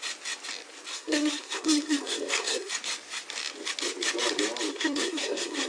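Small old hand saw cutting through the hard plastic of a Marx toy train car, in quick, even back-and-forth strokes, several a second.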